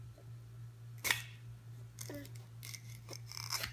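Wooden toy knife knocking and scraping against a wooden pretend-food piece: a short rasp about a second in, a few light clicks, and a sharper clack near the end as the piece comes apart. A steady low hum runs underneath.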